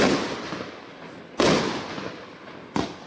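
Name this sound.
firework cake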